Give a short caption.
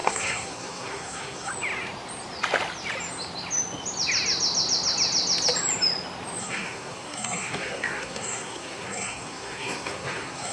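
Birds singing and chirping around a pond, many short calls overlapping.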